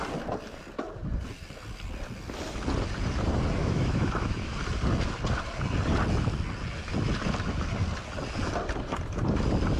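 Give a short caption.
Mountain bike riding fast down a rough trail: a loud rumble of tyres and bike rattle over the ground, with wind buffeting the camera microphone and many small knocks.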